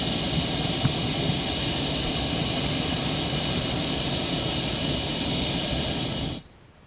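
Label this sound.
balloon burner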